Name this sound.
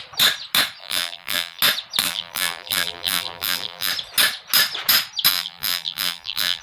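hammer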